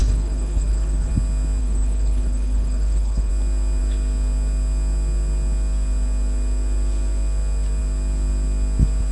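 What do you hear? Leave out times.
Steady low electrical hum.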